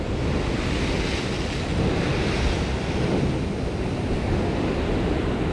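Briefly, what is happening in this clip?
Rough sea surf breaking and washing against shore rocks, swelling louder each time a wave comes in, with wind buffeting the microphone.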